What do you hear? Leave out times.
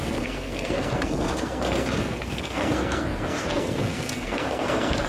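Mountain bike riding fast down a dirt trail: tyres rolling over loose dirt and stones, with many short rattling clicks and a low rumble that comes and goes.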